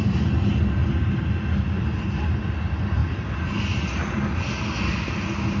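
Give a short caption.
Freight cars of a slow-moving train rolling past.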